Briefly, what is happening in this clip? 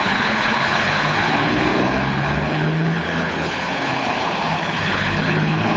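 DAF truck's diesel engine accelerating hard as the truck pulls away. The revs climb and drop back with each of several upshifts.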